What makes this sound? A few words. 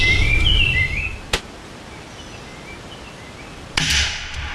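turkey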